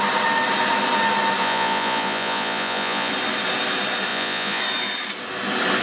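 Rikon bandsaw running and cutting through a softwood board: a steady machine whine over the hiss of the blade in the wood. The level dips briefly about five seconds in, then the sawing picks back up.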